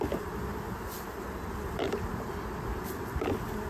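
Honey bees buzzing steadily around an open hive, broken by three sharp clicks or knocks from handled gear, the loudest about two seconds in and again over a second later.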